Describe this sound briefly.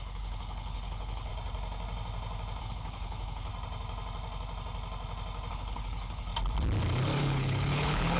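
Yamaha 250 cc motorcycle engine heard from a camera mounted on the bike. A steady hum fades in first.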